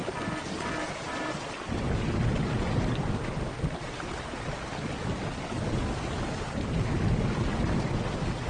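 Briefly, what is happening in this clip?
Steady heavy rain with rolling thunder.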